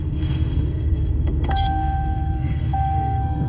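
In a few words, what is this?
warning chime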